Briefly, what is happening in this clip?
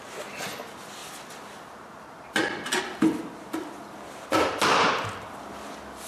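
Knocks and clunks from handling home-made speaker stands, their round stool-seat tops set onto the chrome steel posts.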